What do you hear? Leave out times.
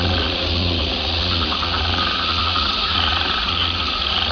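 Prehistoric-jungle ambience of insects and frogs.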